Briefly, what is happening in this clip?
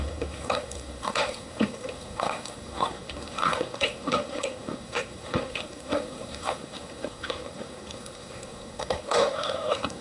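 A bar of wet multani mitti (fuller's earth clay) being bitten and chewed close to the mouth.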